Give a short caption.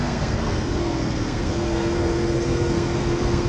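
Super Late Model race car's V8 engine at full race load, heard from inside the car.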